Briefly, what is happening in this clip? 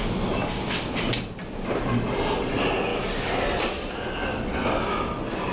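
Continuous clattering and rumbling with scattered knocks and rattles, briefly dipping a few times: the mechanical and ambient noise around a claw machine in play.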